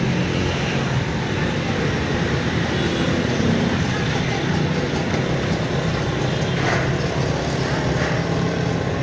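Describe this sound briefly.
Steady low engine-like hum with street traffic noise, and a few light clicks.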